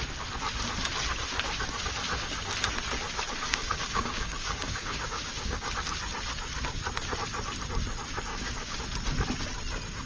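A dog panting hard, over a low rumble and a steady high-pitched hiss.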